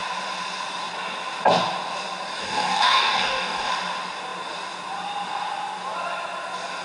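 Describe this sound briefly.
Ice hockey play on a rink: skate blades scraping the ice and sticks and puck clacking, with one sharp crack.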